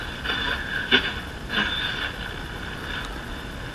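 A Silvertone 1704 tube radio being tuned between stations: a low steady hiss of static, with brief faint snatches of signal about a second in and again near two seconds.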